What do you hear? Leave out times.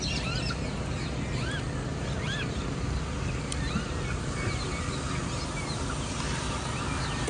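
Birds chirping repeatedly over a steady low background rumble.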